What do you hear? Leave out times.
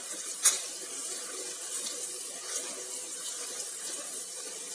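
Peanuts, red chillies and garlic frying in hot oil in a steel wok, a steady sizzling hiss, with a metal spatula scraping and clinking against the wok at irregular moments as they are stirred. The peanuts are being fried until they change colour.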